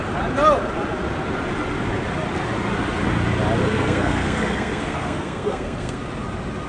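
A car driving slowly past close by, its engine and tyres a low steady rumble that swells about three to four seconds in and then fades.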